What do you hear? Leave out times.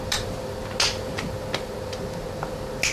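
A few sharp, isolated clicks over a faint steady hum.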